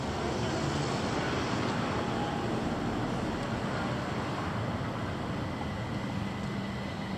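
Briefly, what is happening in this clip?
Fukui Railway low-floor electric tram running in on street track and slowing to stop at the platform.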